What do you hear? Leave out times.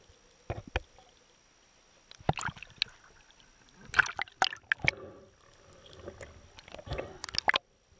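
Seawater sloshing and gurgling around a spearfisher's camera held just under the surface.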